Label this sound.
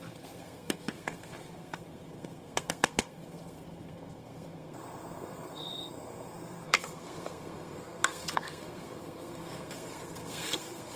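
water tap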